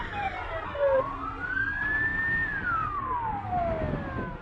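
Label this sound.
siren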